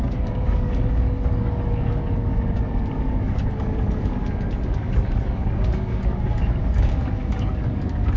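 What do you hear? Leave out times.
Scania K410EB6 coach's rear-mounted 13-litre six-cylinder diesel engine running, heard from inside the passenger saloon.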